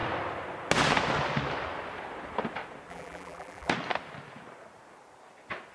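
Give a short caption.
Daytime fireworks.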